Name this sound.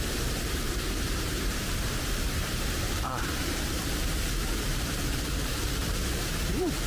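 waterfall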